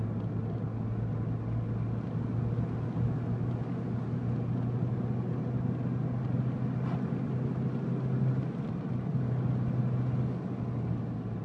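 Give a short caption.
Car engine running under way with steady road noise.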